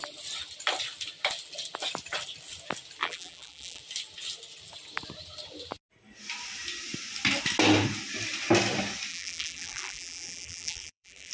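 A wooden spatula stirs and scrapes rice in a nonstick frying pan, with many short clicks and scrapes against the pan. It then gives way to a steady frying hiss broken by two louder clatters.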